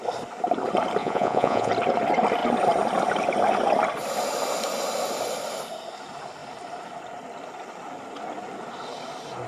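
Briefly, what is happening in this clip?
Scuba breathing through a regulator underwater, heard as two long rushing, bubbling breaths.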